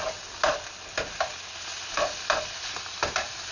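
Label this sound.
frying pan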